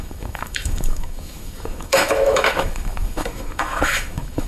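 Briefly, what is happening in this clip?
Close-up chewing and mouth sounds of someone eating a mouthful of rice porridge, with many small wet clicks.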